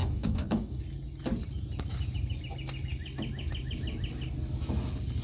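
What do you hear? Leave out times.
Scattered light knocks and clicks as a replacement door window glass is handled and worked down into a pickup truck's door frame. A bird trills several times in the background.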